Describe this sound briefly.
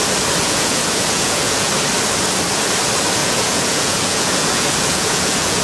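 Heavy rain pouring down in a steady, loud hiss that does not let up.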